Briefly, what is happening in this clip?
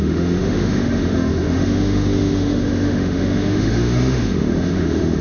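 Honda CRF250 dirt bike's single-cylinder four-stroke engine running while ridden, its revs rising and falling over and over.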